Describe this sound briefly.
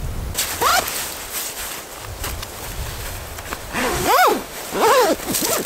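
A zipper being worked in short scratchy pulls, with a few short rising-and-falling cries over it.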